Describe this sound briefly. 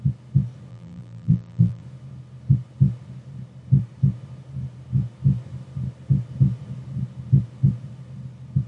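Heartbeat.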